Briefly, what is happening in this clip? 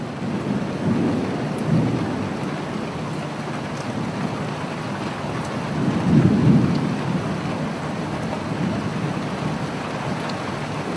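Steady heavy rain with rolling rumbles of thunder that swell and fade several times.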